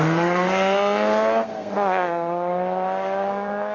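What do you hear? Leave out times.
Peugeot 106 rally car's four-cylinder engine accelerating hard.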